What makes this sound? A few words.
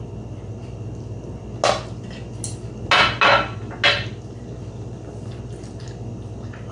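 tableware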